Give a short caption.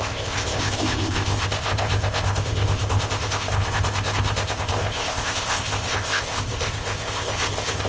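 Boar-bristle shaving brush scrubbed over a lathered face: a steady, dense scratchy crackle of stiff bristles and foam on stubble. The knot is new and not yet broken in, so it is very scritchy.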